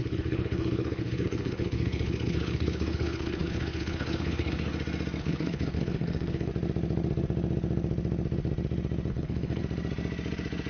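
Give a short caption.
Sport quad (ATV) engine idling steadily.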